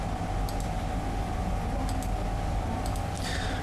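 A handful of faint computer mouse clicks, some in quick pairs, over a low steady hiss.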